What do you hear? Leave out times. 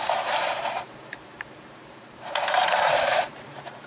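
A plastic 1:35 StuG III model tank slid and turned by hand across a paper-covered work table. There are two scraping rubs.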